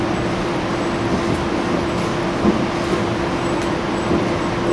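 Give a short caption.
Steady interior noise of a CityRail OSCAR (H-set) electric double-deck train carriage: an even rumble with a constant low hum under it.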